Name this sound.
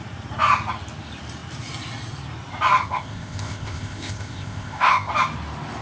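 chicken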